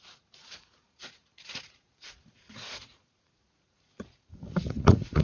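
Footsteps crunching through dry fallen leaves, coming closer at about two steps a second. In the last second or so, louder bumping and rustling of the camera being picked up and handled.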